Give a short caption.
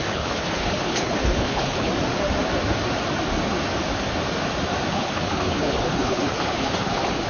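Steady rush of water from a mountain stream running over rocks.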